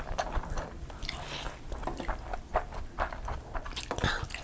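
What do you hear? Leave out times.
Close-up eating sounds of people biting and chewing meat curry, mutton shanks and chicken, by hand: a run of wet smacks and clicks.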